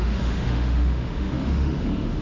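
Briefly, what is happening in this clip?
Road traffic.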